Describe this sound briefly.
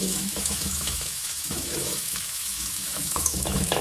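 Pieces of boiled mutton sizzling in hot oil with browned onions in a metal karahi. A slotted wooden spatula stirs them, scraping and knocking against the pan again and again.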